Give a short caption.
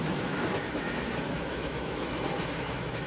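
A diesel multiple unit passing close and running away along the line.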